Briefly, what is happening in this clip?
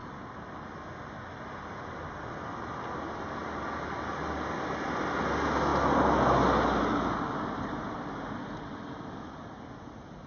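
A road vehicle driving past.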